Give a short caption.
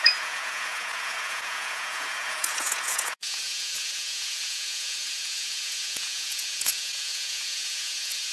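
Small plastic Lego pieces clicking and clinking as they are handled and snapped together: scattered sharp clicks over a steady hiss.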